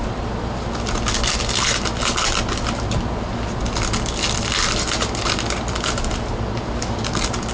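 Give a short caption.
Trading card pack wrappers being torn open and crinkled, with cards handled in between, in faint, short scattered bursts.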